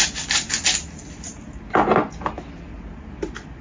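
Hand salt grinder twisted over a bowl, a quick run of gritty clicks in the first second, then a sharp knock about two seconds in and a few faint clicks after.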